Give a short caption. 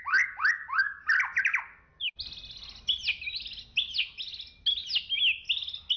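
White-rumped shama singing loudly in a run of phrases, each a fast burst of notes, many falling in pitch.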